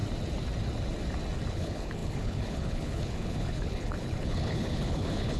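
Pot of fish-cake soup boiling: a steady, dense bubbling. A higher hiss joins about two-thirds of the way through.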